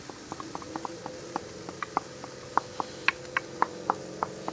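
Wooden spoon tapping and scraping against a small metal bowl to knock spices and tomato puree out into a pan. There are some twenty quick, irregular taps, louder in the second half, and the bowl rings faintly between them.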